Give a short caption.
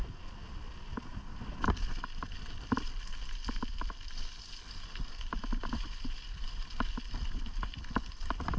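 Riding a bicycle on a paved trail, heard from a camera on the bike: wind rumbling steadily on the microphone, with frequent sharp clicks and rattles.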